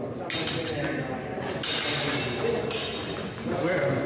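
Steel longswords clashing in sparring: three sharp metallic strikes with a brief ring after each, the loudest about two seconds in.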